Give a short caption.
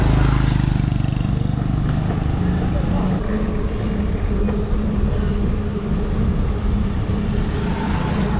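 Wind buffeting the microphone during a bicycle ride along a road, with road traffic going by; a few louder swells come as motor vehicles pass.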